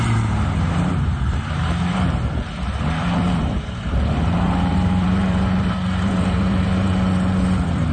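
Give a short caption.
Several airboats' engines and propellers running at once, loud and steady, their pitch rising and falling as the engines are revved up and eased off.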